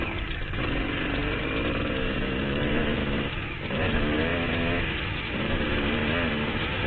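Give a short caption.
Motocross bike engine heard from the rider's helmet, revving up and down as the bike is ridden hard around the track.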